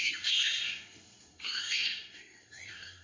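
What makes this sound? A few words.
cockatiel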